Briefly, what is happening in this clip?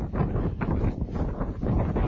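Wind buffeting the microphone of a camera carried on a downhill ski run, mixed with the hiss and scrape of skis on snow.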